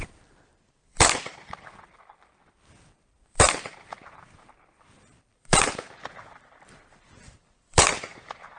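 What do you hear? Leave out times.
Ruger PC Carbine 9mm semi-auto rifle fired in slow, deliberate single shots.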